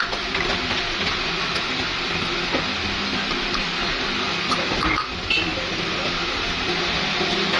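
Hard plastic PVC tap parts clicking and clacking as they are handled and screwed together, with a few sharp clicks near the start and the loudest cluster about five seconds in, over a steady background noise.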